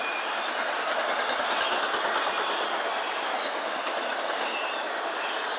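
Freight cars of an intermodal train rolling past at close range: a steady noise of steel wheels on rail with knocks over the rail joints. Now and then there is a faint high wheel squeal.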